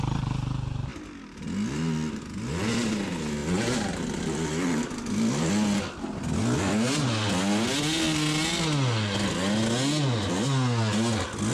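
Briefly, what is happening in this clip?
Dirt bike engine running steadily.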